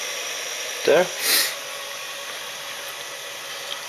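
Steady hum of a 12-to-230-volt inverter running under load, powering a lamp from a 12-volt battery, with a brief hiss about one and a half seconds in.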